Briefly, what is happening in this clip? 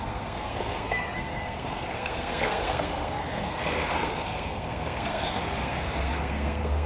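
1/8-scale electric RC off-road buggies racing, with faint rising and falling motor whines over a steady noisy background.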